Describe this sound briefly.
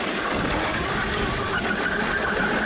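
Electric go-kart spinning a donut.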